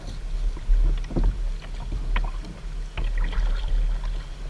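Double-bladed kayak paddle strokes in lake water: a few splashes as the blades dip in and pull, with drips, over a steady low rumble.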